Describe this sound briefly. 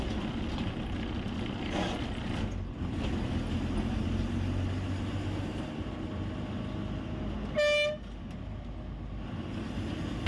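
APSRTC express bus running through town, its engine and road noise heard from inside, with three short horn honks.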